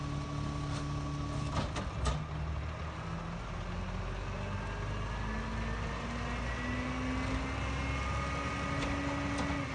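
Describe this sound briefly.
Rear-loader garbage truck's engine idling steadily, with a few sharp knocks from bags being thrown into the hopper.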